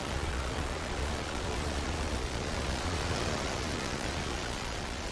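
Waterfall: a steady rush of falling water spread evenly across all pitches, with a strong deep rumble underneath, easing off near the end.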